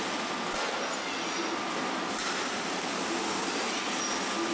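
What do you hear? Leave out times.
Steady mechanical running noise from a robotic carton palletizing cell, with its roller conveyors and NACHI robot arm in motion.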